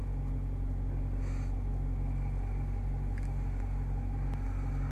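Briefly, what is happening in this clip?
The Challenger Scat Pack's 6.4-litre Hemi V8 idling steadily, heard from inside the cabin as a low, even rumble.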